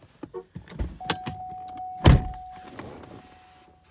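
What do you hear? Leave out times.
Handling noises inside a 2005 Cadillac STS. A few light clicks come first.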